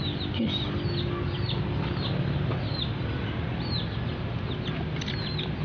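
Birds peeping over and over: short, high calls that slide down in pitch, several a second, over a steady low hum, with a single light click about half a second in.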